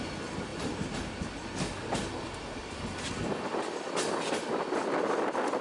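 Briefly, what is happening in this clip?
Passenger coach running slowly over the track, heard through an open window: a low rumble and rattle with wheels clicking over rail joints and points.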